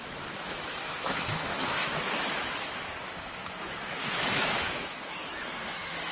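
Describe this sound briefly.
Small waves washing up on a sandy beach in slow swells.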